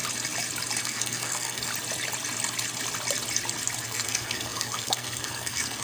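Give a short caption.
Water trickling and splashing steadily into a small fish pond from a hose outlet, with a faint low hum underneath.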